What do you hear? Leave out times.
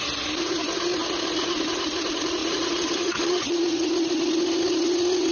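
Workshop power tools one after another.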